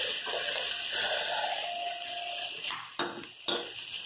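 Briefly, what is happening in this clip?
Clear plastic packaging crinkling and rustling as a blender part is unwrapped by hand.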